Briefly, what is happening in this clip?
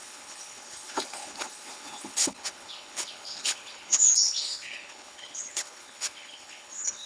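Birds calling.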